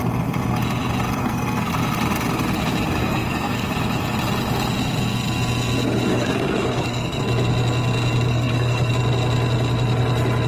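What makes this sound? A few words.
drill press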